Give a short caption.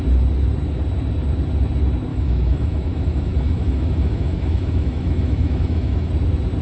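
Caterpillar 950E wheel loader's diesel engine working, a steady low rumble.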